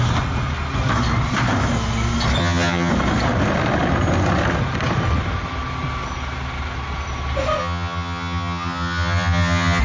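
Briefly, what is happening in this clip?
CNG rear-loader garbage truck (2017 MRU chassis with E-Z Pack Goliath body) collecting: trash and a cart clatter and bang into the hopper in a run of sharp knocks over the idling engine.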